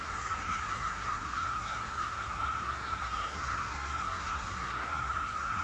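Chorus of periodical cicadas (Magicicada) calling: a steady, unbroken high drone.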